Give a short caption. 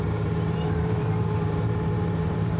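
Tour boat's engine running steadily.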